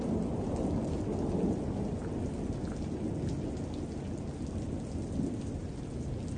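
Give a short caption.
Steady heavy rain with a long roll of thunder.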